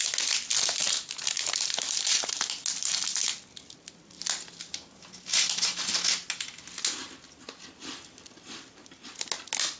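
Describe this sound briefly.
Plastic snack wrappers crinkling and tearing as Umaibo and other dagashi packets are handled and torn open, in repeated bursts with short pauses between them.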